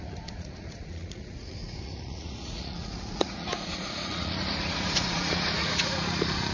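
A motorcycle riding past on the road, its engine hum coming up about four seconds in and easing slightly near the end, over a steady low outdoor rumble, with a few sharp clicks.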